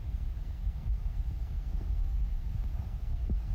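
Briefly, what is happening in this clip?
Low rumble with scattered soft knocks and thumps from handling a handheld camera's microphone as it is moved over the display.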